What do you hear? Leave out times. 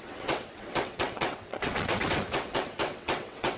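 Sustained gunfire in a firefight.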